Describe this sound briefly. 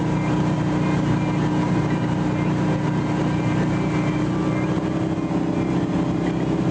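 Motorboat engine running steadily under way while towing a wakeboarder, over the rush of wake water and spray.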